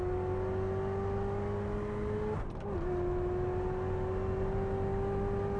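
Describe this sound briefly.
Supercharged 6.2-litre V8 of a 2019 Chevrolet Corvette ZR1 accelerating hard.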